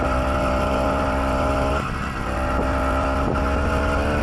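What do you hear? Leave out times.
Two-stroke bicycle engine from a cheap Chinese "80" kit running under way, its buzzing note rising steadily as the bike gathers speed.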